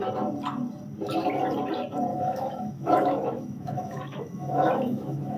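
Thick soy milk mixture being stirred in a non-stick frying pan with a wooden spatula: repeated wet sloshing strokes, about one every second or so.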